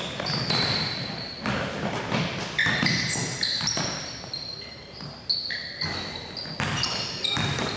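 A basketball being dribbled on a gym's hardwood floor, with frequent short high-pitched squeaks from players' sneakers as they run and cut. Players' voices call out in between.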